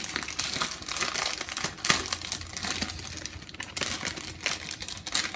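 Packaging being unwrapped by hand: crinkling and rustling with a few small tearing sounds, in dense irregular bursts.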